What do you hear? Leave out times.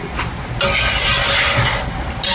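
A long metal spatula stirring and scraping in a steel wok of rice cooking in water, with a sizzle from the hot pan.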